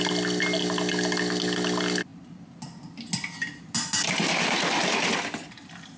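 A small electric kitchen appliance hums with a steady buzz for about two seconds and cuts off suddenly. About four seconds in, liquid is poured into a glass mug of coffee for a second or so.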